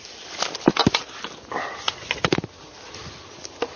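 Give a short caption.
Footsteps and rustling through dense undergrowth.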